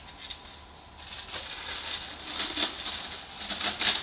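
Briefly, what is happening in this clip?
Thin clear plastic foil being peeled off a car body panel and crumpled by gloved hands.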